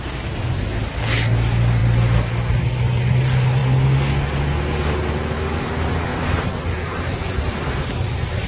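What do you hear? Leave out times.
Footsteps on grass and handling noise from a hand-held phone being carried.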